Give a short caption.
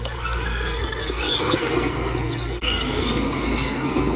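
Electric motor and geared drivetrain of an Axial RC rock crawler whining faintly as it drives over grass and dirt, the pitch rising and falling with the throttle.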